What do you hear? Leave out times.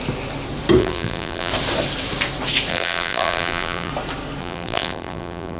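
A handful of sharp knocks and clicks, irregularly spaced.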